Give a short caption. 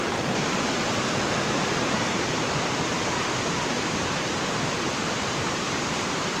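Waterfall rushing: a steady, even noise of falling water with no breaks.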